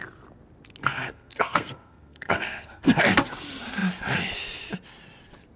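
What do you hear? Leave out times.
A man coughing hard in a series of harsh fits.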